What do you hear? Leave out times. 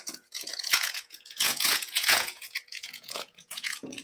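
A mobile phone's retail packaging being opened and handled, with irregular rustling, crinkling and scraping.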